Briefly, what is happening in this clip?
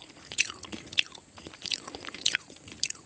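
Close-miked eating sounds of biting into crispy fried chicken lollipops and chewing.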